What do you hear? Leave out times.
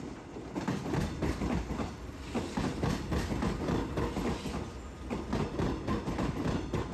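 Seoul Subway Line 1 electric commuter train rolling over jointed rails, its wheels clattering in repeated groups of clacks as each set of wheels crosses the rail joints.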